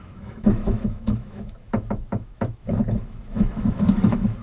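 Steel F-clamps being fitted and tightened on plywood: a series of sharp knocks and clicks, several close together about two seconds in, then a denser run of knocks near the end.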